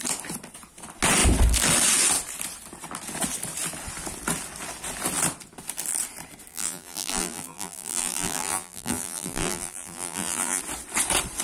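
Plastic parcel wrapping and packing tape being cut open with a box cutter and pulled apart: irregular crinkling, rustling and tearing, loudest for about a second around one and a half seconds in, then in shorter bursts.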